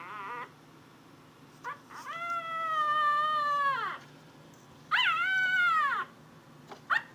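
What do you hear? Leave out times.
A puppy whining.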